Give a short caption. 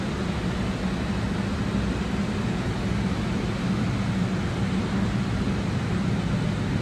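Steady machinery noise: a low hum over an even hiss, unchanging throughout.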